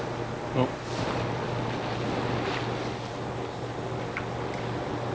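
Steady low electrical hum of shop machinery, with a few faint light taps and clicks scattered through it.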